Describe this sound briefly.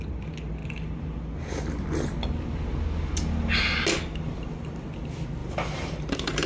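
Metal spoon and chopsticks clinking and scraping against a ceramic bowl of noodle soup, in scattered sharp clicks with softer stirring between, over a low steady hum.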